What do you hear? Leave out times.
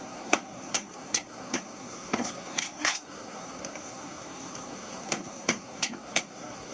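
Galley cooking: onions frying in a pan over a steady hum.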